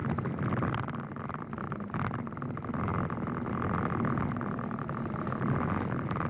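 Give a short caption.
Motorcycle engine running steadily while riding through shallow floodwater. A steady hiss runs over the engine sound.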